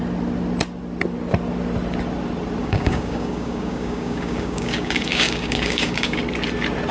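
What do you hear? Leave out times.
Plastic stand-up pouch of chia seeds crinkling and rustling as it is handled, opened and poured. Sharp clicks and light knocks of things set on the countertop come in between, over a faint steady hum.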